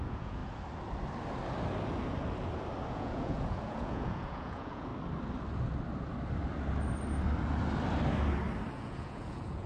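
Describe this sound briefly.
Road traffic on wet streets: cars passing with a tyre hiss that swells and fades several times over a steady low rumble.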